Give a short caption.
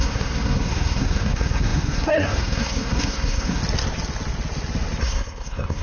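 Trials motorcycle engine running at low to moderate revs, its note rising and falling with the throttle as the bike rides down a rough dirt forest trail.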